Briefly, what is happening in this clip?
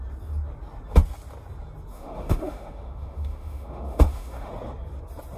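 Hands and forearms striking a homemade wooden-man training dummy, its wooden arms and padded targets strapped to a tree: five sharp knocks, irregularly spaced.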